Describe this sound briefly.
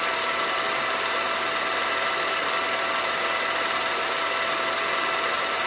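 Film projector running steadily with a constant mechanical whir and hum.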